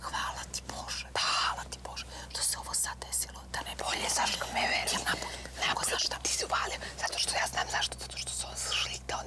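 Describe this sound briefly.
Two women talking to each other in whispers, their voices close and breathy.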